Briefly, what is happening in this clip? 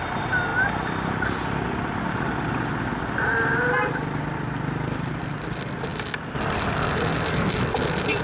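Street traffic: motorcycles and cars running past in a steady wash of engine and road noise.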